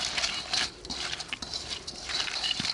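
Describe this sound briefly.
Wet clicking and squelching as hands toss shell-on crayfish in chili sauce in a metal wok, shells knocking against the pan. Later come sparse light knocks of wood and bamboo as green sticks and a woven bamboo tray are handled on a stick grill.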